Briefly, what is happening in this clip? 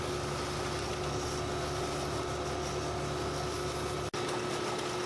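Electric shoe finishing machine running with a steady motor hum and a grinding hiss as a leather sole edge is sanded on its wheel.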